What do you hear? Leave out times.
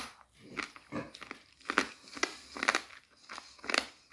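A hard clear candy being bitten and crunched in the mouth: a run of short, sharp, irregular crunches and clicks.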